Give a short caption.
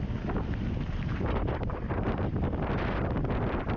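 Wind buffeting the microphone of a camera riding on a mountain bike at speed down a loose gravel trail, over the tyres crunching on gravel and the bike rattling over stones.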